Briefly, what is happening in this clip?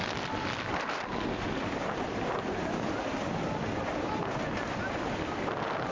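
Bandit wooden roller coaster train running at speed over its wooden track, a loud steady rumble with wind buffeting the microphone.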